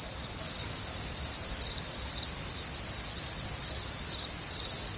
Crickets in a field, summer night. Recorded with H2N, no editing.